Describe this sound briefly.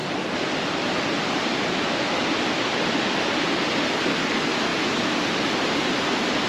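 Creek water rushing and splashing over rocks and small cascades of a waterfall.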